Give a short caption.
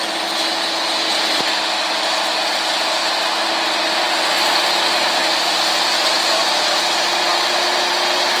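Off-road 4x4 engine running at steady raised revs.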